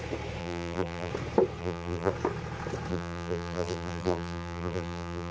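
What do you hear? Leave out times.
Wet clay being slapped and thrown into wooden brick moulds by hand.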